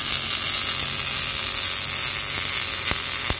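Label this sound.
welder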